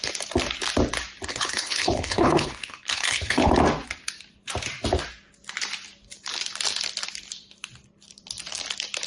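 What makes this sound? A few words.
plastic wrap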